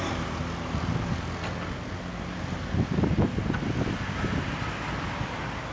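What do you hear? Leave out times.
JCB 3DX backhoe loader's diesel engine running steadily under load while the backhoe arm digs soil.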